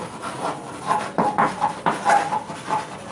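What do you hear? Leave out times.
Chalk writing on a blackboard: irregular taps and short scratching strokes as letters are written.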